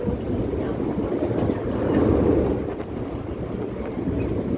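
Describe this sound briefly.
Mumbai suburban electric local train running at speed, its wheels on the rails heard from aboard.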